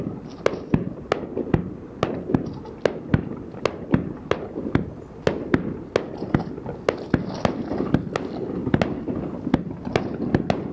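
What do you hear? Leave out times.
Aerial firework shells bursting in quick succession.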